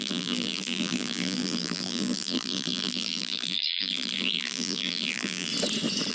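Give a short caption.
Wood campfire crackling with rapid, irregular sharp pops.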